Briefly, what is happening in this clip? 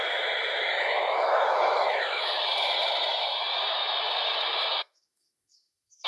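Uniden Bearcat handheld scanner on the 145.800 MHz ISS downlink with its squelch open on static: a loud, steady FM hiss with faint wavering tones in it and no voice.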